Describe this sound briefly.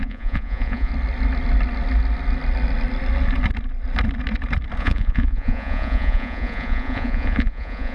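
Onboard sound of a remote-control racing car driving on a paved road: a loud, steady low rumble of road vibration and wind on the body-mounted camera, with the car's motor whine rising and falling as it speeds up and slows.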